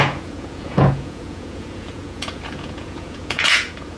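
Handling noise: a few sharp knocks and clicks, two single knocks in the first second and a louder cluster of clicks near the end.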